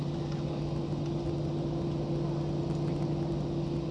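Airliner cabin noise on the ground before takeoff: the jet engines and cabin air system running at a steady level, a constant two-note hum over a broad rumble.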